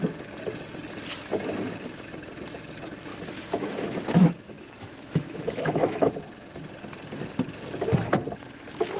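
Irregular knocks, clatter and rustling of fishing gear being handled aboard a small boat, with a louder knock about halfway through and another near the end.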